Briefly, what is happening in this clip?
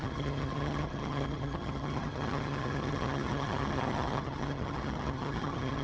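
Sport motorcycle's engine running steadily at cruising speed, heard from the rider's seat with a constant rush of wind and road noise over it.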